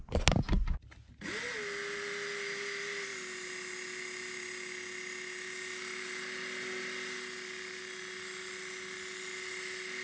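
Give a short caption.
A couple of handling knocks.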